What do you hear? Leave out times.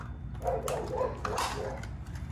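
M8 bolts and serrated nuts clicking together in a man's hands.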